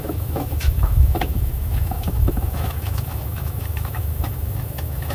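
Irregular clicks and crackles of a plastic PET-bottle bee bait and its dry-leaf and plastic wrapping being handled and pulled apart.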